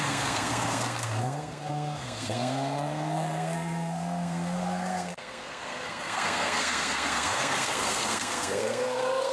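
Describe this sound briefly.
Rally cars on a gravel stage driving past one after another, about four passes in all. Each engine revs up and falls back at every gear change. The last car is a Volvo 240-series two-door.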